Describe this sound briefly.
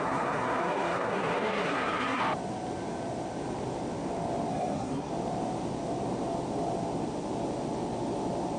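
Lockheed L-1011 TriStar jet airliner taking off, its Rolls-Royce RB211 turbofans running at high power with a steady roar and a high whine.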